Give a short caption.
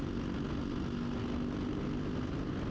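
Briggs & Stratton single-cylinder four-stroke kart engine running hard at racing speed, a steady loud drone whose pitch dips and rises a little as the revs change.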